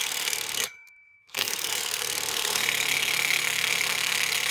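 Cordless impact wrench hammering on a concrete screw anchor through a steel post bracket, in two runs with a brief stop about a second in. The anchor is so tight in the concrete pier that it barely turns even under the impact wrench.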